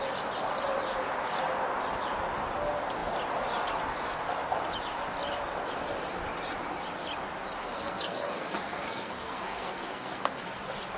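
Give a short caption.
Outdoor ambience of birds calling: many short, high chirps over a low, repeated cooing call.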